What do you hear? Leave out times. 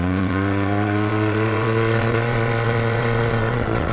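Barkas B1000's three-cylinder two-stroke engine heard from inside the cab as the van drives off.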